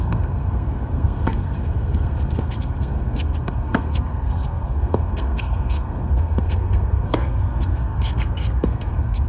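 Tennis rally on a hard court: four sharp racket-on-ball hits, about two and a half to three and a half seconds apart, over a low steady rumble, with faint scuffs and ticks between the hits.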